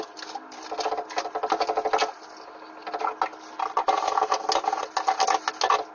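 A dish being scrubbed by hand with a sponge at a kitchen sink: runs of quick, rhythmic rubbing strokes, pausing briefly a little before halfway, with a few sharp clinks of dishware.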